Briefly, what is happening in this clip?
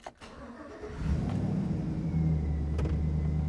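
Pickup truck engine started with the key.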